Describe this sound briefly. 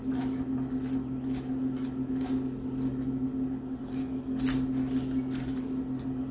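Caramel-coated popcorn being pushed and spread in a glass baking dish with a spatula: scattered clicks, scrapes and taps of the spatula and sticky kernels against the glass, over a steady low hum.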